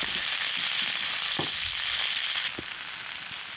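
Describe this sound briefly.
Steak sizzling in hot fat in a cast-iron skillet over a campfire.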